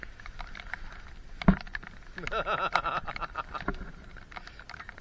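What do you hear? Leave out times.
Rain pattering and plastic rustling on a poncho close to the microphone, with scattered knocks and footsteps on a wet path.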